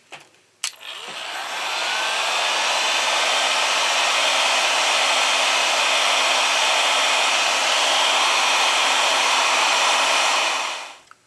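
Electric heat gun switched on with a click about half a second in, its fan blowing hot air steadily for about ten seconds, then switched off. A few small clicks from handling the phone follow near the end.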